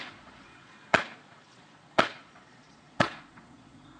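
Four sharp blows struck into the ground, evenly spaced about a second apart, each cutting off quickly, hitting the earth to send vibration through the soil.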